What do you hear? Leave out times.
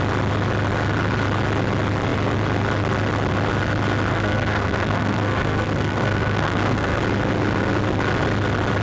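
Helicopter in flight heard from inside the cockpit: a loud, steady drone of engine and rotor, with a thin steady high whine above it.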